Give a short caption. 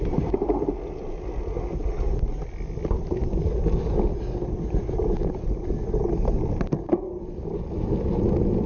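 Cyclocross bike ridden hard over bumpy grass and dirt: a steady rumble of tyres on rough ground and rattling of the bike, with frequent sharp knocks over the bumps.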